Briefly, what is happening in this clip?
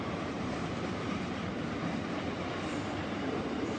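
Freight train's container wagons rolling steadily past.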